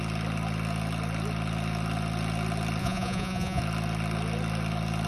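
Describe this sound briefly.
Swaraj 855 tractor's three-cylinder diesel engine running under heavy load, hauling a fully loaded paddy trolley, at a steady pitch.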